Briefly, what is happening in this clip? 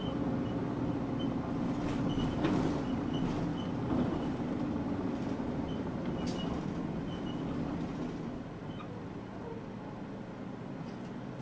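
Mitsubishi Fuso Aero Midi KK-MK27HM midi bus heard from inside while driving: diesel engine and road noise.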